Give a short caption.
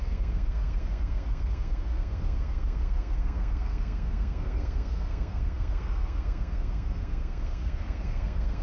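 Steady low rumble of background noise, unchanging throughout, with no distinct events.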